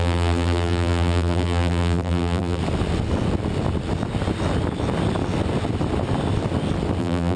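Tarot 650 multirotor drone's electric motors and propellers humming steadily in flight. About one and a half seconds in, the hum breaks up under a loud, gusty rush of wind on the onboard camera's microphone.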